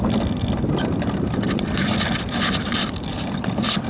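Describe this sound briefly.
Mobility scooter riding along a tarmac road: a steady low hum of the electric drive with tyre noise, and a few sharp clicks or rattles from the scooter body.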